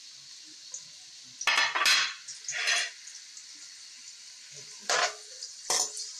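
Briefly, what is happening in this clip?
Sliced onions frying in hot oil in a frying pan, with a steady sizzling hiss. A metal spoon stirs them, knocking and scraping against the pan in sharp clatters.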